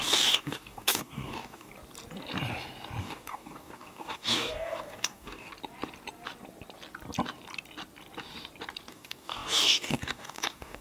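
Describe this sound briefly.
Close-miked eating of a juicy, cheese-stuffed roasted red bell pepper: wet bites and steady chewing.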